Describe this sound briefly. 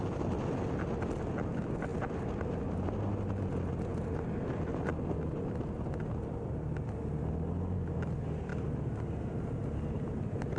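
Engine of the moving vehicle carrying the microphone, its pitch rising and falling several times as it speeds up and slows in traffic, over a steady rush of road noise.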